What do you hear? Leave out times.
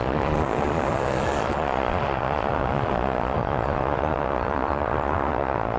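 Wind blowing over the microphone: a steady rushing with a low rumble, unbroken throughout.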